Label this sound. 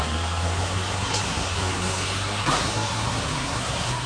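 truck engine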